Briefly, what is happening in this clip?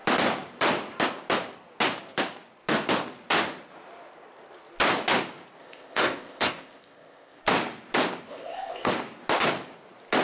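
Gunfire from several revolvers firing blanks: about thirty sharp shots in quick, irregular volleys.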